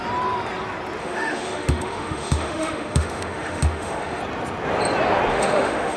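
A basketball bouncing on the hardwood court: one bounce at the start, then four evenly spaced bounces about two-thirds of a second apart, over a low arena murmur of voices.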